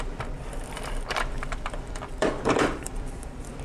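Card stock and a taped paper strip being handled and repositioned by hand: scattered light clicks and taps, with two louder rustles about two and a half seconds in.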